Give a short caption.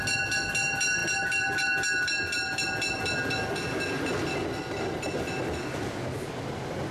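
MBTA push-pull commuter rail train passing along a station platform.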